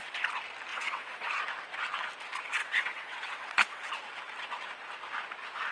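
Bull elk grazing: faint, irregular tearing and crunching as it crops grass, with one sharp click a little before three and a half seconds in.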